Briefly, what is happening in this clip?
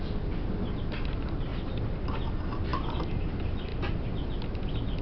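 Small birds chirping now and then over a steady low background hiss.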